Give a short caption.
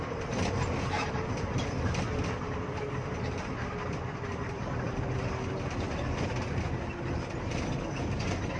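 Cabin noise inside an intercity coach: engine and road rumble with rattles.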